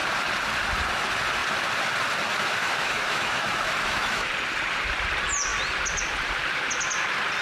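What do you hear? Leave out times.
Forest birds chirping.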